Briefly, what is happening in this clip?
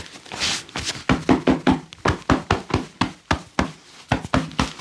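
Gloved hands rubbing and brushing over clothing in a body pat-down.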